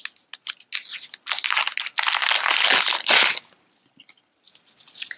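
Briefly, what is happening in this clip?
Crinkling and crumpling of a small clear plastic bag being handled and pulled open, in repeated bursts with short pauses.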